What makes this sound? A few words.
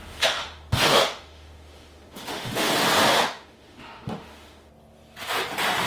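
trowel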